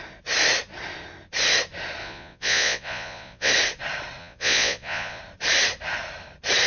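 A woman's rapid rhythmic breathing in a breath-of-fire exercise, about one cycle a second: each cycle is a sharp, forceful breath followed by a softer, trailing one, the inhale drawn in explosively and the exhale left to fall out.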